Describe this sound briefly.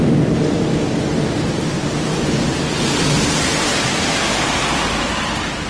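Heavy downpour with long rolling thunder rumbling through it, in several swells.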